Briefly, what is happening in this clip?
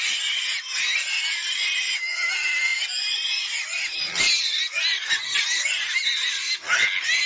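A group of young pigs in a pen squealing almost without a break, high-pitched calls that rise and fall.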